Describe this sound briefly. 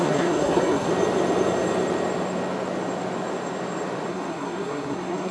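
2013 Frigidaire 12,000 BTU window air conditioner starting up and running.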